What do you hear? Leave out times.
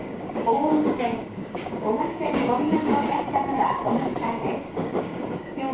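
Cabin sound of a 701-series electric train running: steady rolling noise from wheels on rail.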